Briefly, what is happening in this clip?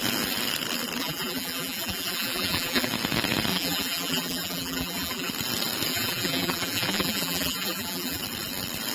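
Cobot-held MIG welding arc burning continuously along a seam in steel tube, a steady crackling hiss with spatter.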